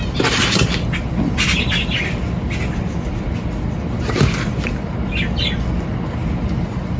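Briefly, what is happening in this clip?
Bare hands pressing and working loose potting mix of leaf mould and pumice around a plant's roots in a plastic pot: several short gritty rustles.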